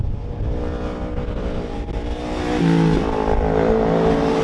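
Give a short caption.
Sports vehicle engines passing through a bend, in three short clips separated by sudden cuts.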